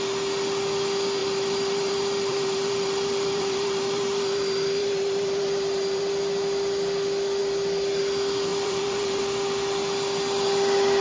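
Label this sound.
shop vac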